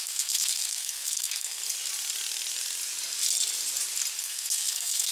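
Outdoor ambience made heavily high-pass filtered and amplified, so it comes through as hiss and crackle in irregular surges with a few faint clicks and no low end.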